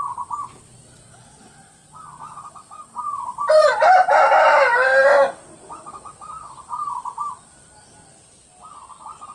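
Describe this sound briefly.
Caged zebra doves (perkutut) cooing.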